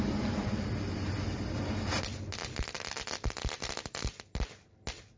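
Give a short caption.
Small F1 crackling firecracker.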